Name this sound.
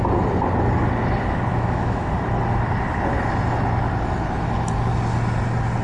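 engine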